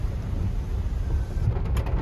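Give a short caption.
Rain falling on a car, heard from inside the cabin, over the low rumble of the car driving slowly through a flooded lane.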